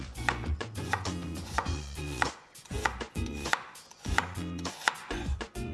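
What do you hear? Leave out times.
Chef's knife slicing an onion on a wooden cutting board.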